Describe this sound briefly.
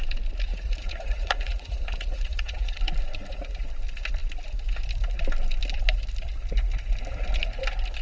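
Underwater reef ambience: a steady, muffled low rumble of moving water with a continuous scatter of sharp small clicks and crackles.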